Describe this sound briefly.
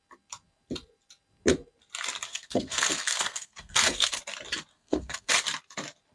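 Clear plastic packaging bag stuffed with paper being crumpled and handled.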